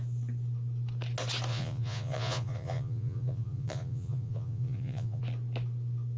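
Scattered light clicks and rubs of a plastic VHS cassette being handled over its clamshell case, over a steady low hum.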